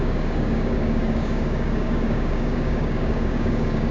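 Double-decker bus diesel engine running at a steady speed, a constant hum with no change in pitch or level.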